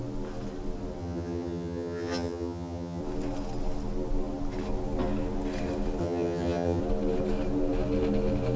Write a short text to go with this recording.
abandoned quarry near small village Marušići, many big prominent houses in Venice, Vienna and around are build with these beautiful white stones ... many test holes were here ones, I found only one of it now, others are stuffed with sand- day 1